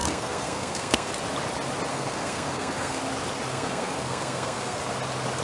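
Creek water running over a small rocky cascade, a steady rush. A few short clicks sound near the start and again about a second in.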